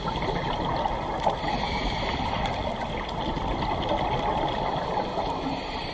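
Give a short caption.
Underwater sound in a dive camera's housing: a scuba diver breathing through a regulator.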